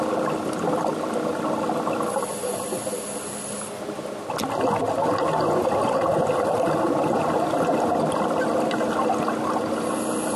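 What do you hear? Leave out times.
Scuba diver breathing underwater through a regulator.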